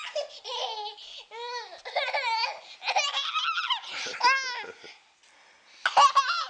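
A toddler laughing in a run of high-pitched squeals and giggles, with a short pause about five seconds in before another loud burst.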